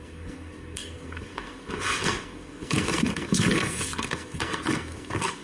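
Hot Wheels blister-pack cards being handled: plastic and card rustling, with a brief rustle about one and a half seconds in, then a run of sharp plastic clicks and crackles over the last three seconds.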